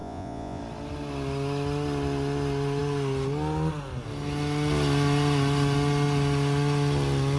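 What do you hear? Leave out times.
Gas-powered ice auger boring through lake ice.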